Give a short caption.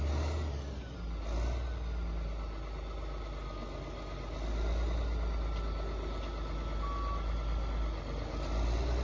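Caterpillar D7G-2 crawler bulldozer's diesel engine running.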